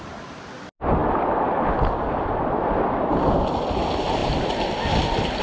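Rushing whitewater of river rapids. A quieter stretch of water noise cuts off abruptly about a second in, and a louder, steady rush of water with a deep rumble follows.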